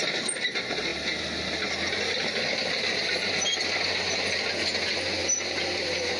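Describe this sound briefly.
Crawler bulldozer working: its diesel engine runs steadily under a continuous metallic clatter of the tracks, with scattered sharp clicks.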